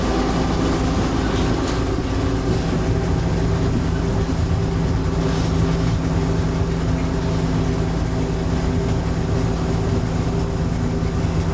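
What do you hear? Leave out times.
Diesel engine of an FS D.145 shunting locomotive running with a steady, low drone, heard from inside the driver's cab.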